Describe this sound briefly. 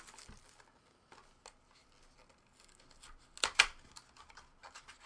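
Hands opening a cardboard trading-card mini box, its wrapping rustling and crinkling.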